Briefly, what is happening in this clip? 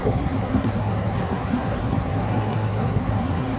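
Steady low rumble of a 700 Series Shinkansen heard inside the passenger car as the train runs: wheel, track and air noise, with no single event standing out.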